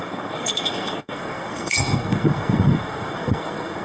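Hand blade shears snipping through a sheep's fleece: a few sharp metallic clicks as the blades close, about a second in and again around two seconds in. Low thumps and rustling from handling the sheep follow in the second half.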